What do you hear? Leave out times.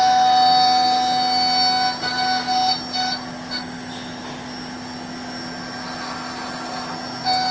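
Suzhou Baoma CNC engraving machine milling a metal shoe mould: a steady high spindle whine with cutting noise.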